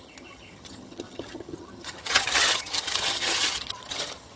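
Rustling and crinkling as the cabin air filters are handled and swapped, old filter put aside and new one picked up, loudest from about two seconds in for about two seconds, with a few light clicks before it.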